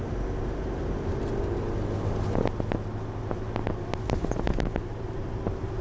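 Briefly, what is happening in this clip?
Inside a moving car: steady engine and tyre rumble.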